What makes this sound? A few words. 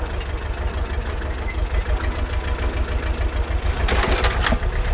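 tractor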